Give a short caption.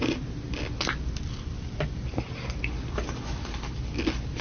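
Close-miked chewing of a soft frosted cupcake: wet mouth clicks and smacks in an irregular stream, over a steady low hum.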